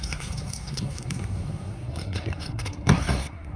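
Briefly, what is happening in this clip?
Stainless-steel pot and utensils clinking and scraping against a ceramic serving bowl as the noodles are tipped out and plated.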